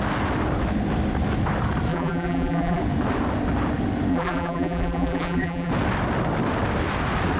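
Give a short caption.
Yamaha XT250's single-cylinder engine running as the motorcycle is ridden, its pitch shifting up and down with the throttle.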